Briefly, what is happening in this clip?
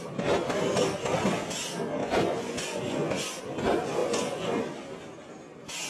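Rough scraping and rasping of metal in a forge, in short irregular strokes.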